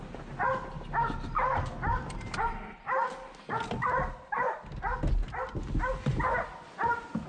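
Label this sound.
dog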